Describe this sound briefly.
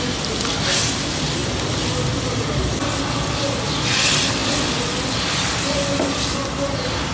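Seasoned broth simmering in a metal wok with a steady bubbling hiss while raw chicken pieces are added and stirred in with a metal slotted turner.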